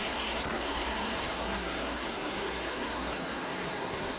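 Water spraying from a handheld shower head into a plastic bin full of toys, filling it with a steady rush. Two short knocks come about half a second apart near the start.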